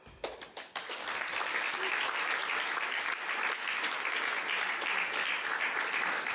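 Audience applauding in a lecture hall: dense clapping that swells up within the first second, holds steady and dies away just before the end.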